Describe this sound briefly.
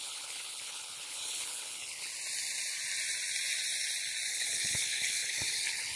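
Small puti fish sizzling in hot oil in a shallow iron pan over a wood fire.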